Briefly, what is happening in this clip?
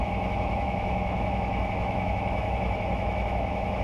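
Trophy Truck's 900 hp engine idling steadily, heard from inside the cab.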